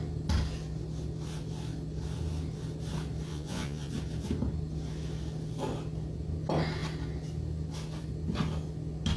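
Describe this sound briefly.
Wooden rolling pin rolling out dough on a floured wooden board, with soft rubbing and scattered knocks as the pin and dough are set down and flipped.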